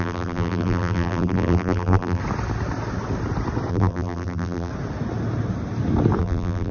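Gusty wind buffeting the microphone, over the low engine noise of a small cabin cruiser motoring past on the river.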